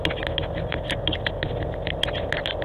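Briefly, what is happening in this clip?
Rain pattering.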